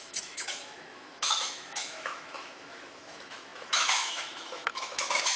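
Kittens playing on a tile floor: scattered light clicks and clattering, with short rustling bursts about one and a half seconds in and again about four seconds in.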